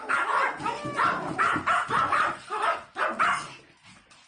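Pomeranian spitz dogs barking in a rapid run, about three barks a second, stopping about three and a half seconds in.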